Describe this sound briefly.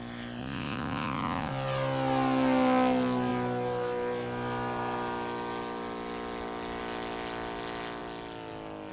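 Saito FG57TS four-stroke twin-cylinder petrol engine turning the propeller of an RC aerobatic biplane in flight.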